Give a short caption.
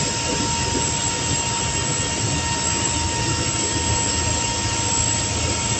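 Motor yacht's engines running steadily under way, heard from the enclosed helm: an even drone with a faint high whine over it.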